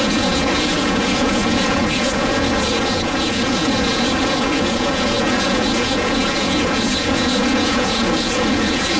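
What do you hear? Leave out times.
A loud, harsh, steady drone of many held tones over a noisy hiss, with no change in pitch or level.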